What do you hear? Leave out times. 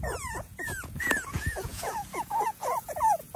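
A litter of young Labrador puppies whimpering and squeaking, many short falling cries overlapping almost without a break, puppies unsure of being outdoors for nearly the first time.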